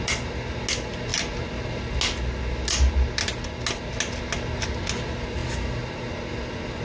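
Flintknapping a stone point: about a dozen sharp clicks at uneven spacing as small flakes snap off the stone, stopping about six seconds in.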